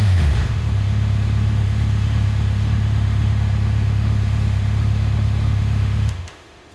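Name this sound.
motorcycle exhaust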